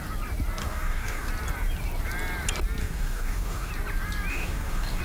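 Birds calling: a string of short calls repeated one after another, over a steady low rumble.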